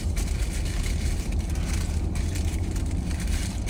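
Car cabin noise while driving: a steady low rumble of engine and road, with no other clear event.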